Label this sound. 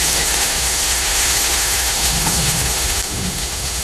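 frying onions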